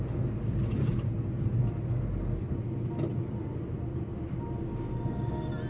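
Truck engine and road noise heard from inside the cab while driving: a steady low drone, with a couple of faint knocks.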